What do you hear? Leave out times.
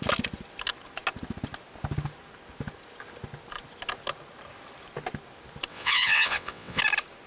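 Irregular bursts of handling noise from hands working on a foam model-plane fuselage and its parts: scraping, rustling and squeaky rubbing, with a few sharp knocks.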